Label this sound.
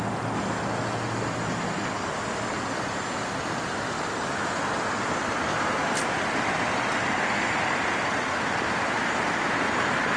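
traffic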